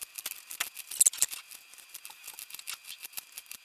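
Hand carving gouge pushed into very hard Vera wood, chipping out small scallops: a string of faint, irregular clicks and snicks as the chips break free, a little louder about a second in.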